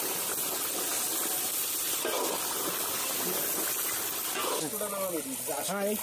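Onion-and-chili masala sizzling in hot oil in a large metal karahi, stirred with a long metal ladle that scrapes the pan every couple of seconds.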